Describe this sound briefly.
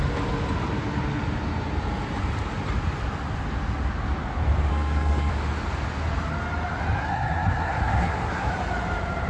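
Fire engine siren sounding as the truck drives away.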